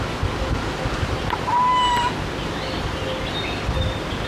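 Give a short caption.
Young macaque giving short, high-pitched squeaky calls.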